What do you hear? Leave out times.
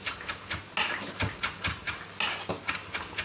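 Knife chopping flat-leaf parsley on a cutting board.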